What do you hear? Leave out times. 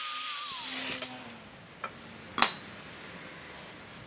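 Angle grinder cutting through the steel body of an old car shock absorber.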